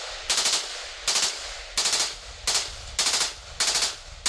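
Full-auto 5.56 rifle with a muzzle brake firing a string of short bursts, about eight in under five seconds, each a quick rattle of a few rounds.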